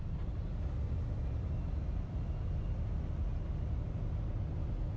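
Cab interior of a Kenworth T680 semi truck under way on the highway: a steady low diesel engine drone mixed with road noise, with no change in pitch.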